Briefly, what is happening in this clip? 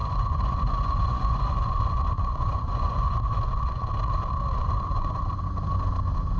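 Outboard drag boat engine running at speed with a high, steady note.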